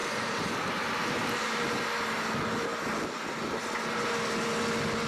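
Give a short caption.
Diesel engines of Hitachi ZAXIS hydraulic excavators running steadily under load as they dig and load earth, with a few faint knocks.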